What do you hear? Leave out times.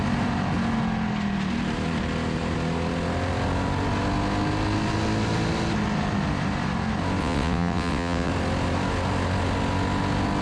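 Race car engine heard onboard at racing speed.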